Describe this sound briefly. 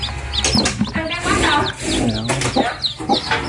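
Newly hatched chicks peeping continuously in rapid, high chirps, mixed with lower clucking calls and a few knocks from handling.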